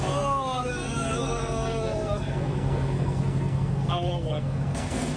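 Dodge Challenger SRT Demon's supercharged 6.2-litre Hemi V8 idling steadily, with voices over it. The sound changes abruptly near the end.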